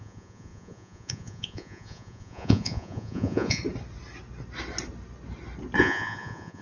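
Handling noises close to the microphone: a few sharp clicks, then irregular knocks and rustling as things are moved about, with one brief squeak in the middle.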